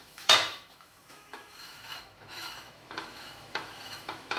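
A sharp knock of a utensil about half a second in, then soft, irregular scraping and rubbing as a spatula spreads guava syrup over a cake and rubs against the plate.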